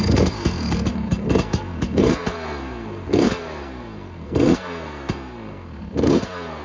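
Single-cylinder 300 cc two-stroke engine of a KTM 300 EXC TPI running at idle through an FMF exhaust, blipped about half a dozen times with the revs falling away after each blip.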